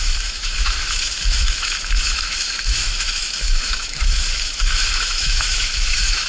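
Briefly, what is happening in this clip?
Footsteps running down loose scree.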